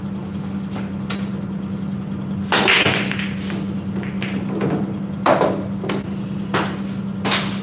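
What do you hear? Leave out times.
Pool balls at a 9-ball break.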